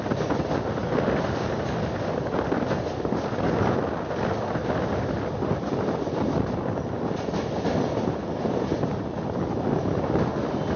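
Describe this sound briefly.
Passenger train running steadily at speed, heard from an open window of a coach. The wheels rumble on the rails, with frequent clicks running through the sound.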